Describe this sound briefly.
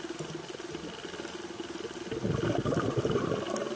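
A scuba diver breathing through a regulator, heard underwater.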